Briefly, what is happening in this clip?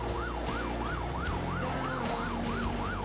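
Fire engine siren heard from inside the cab over the engine running. A slow wail falls and rises.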